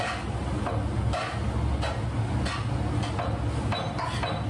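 A metal utensil scraping and clinking against a pan as chopped vegetables are stirred and fried, in repeated short strokes, over a steady low hum.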